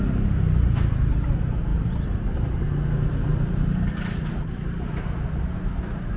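Busy city street ambience: a steady low rumble of traffic, with two brief sharp sounds, about half a second in and around four seconds in.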